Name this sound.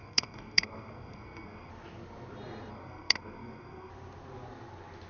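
computer mouse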